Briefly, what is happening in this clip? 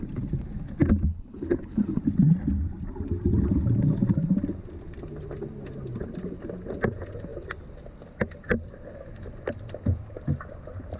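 Water splashing and sloshing close to the microphone, with many scattered sharp knocks and clicks.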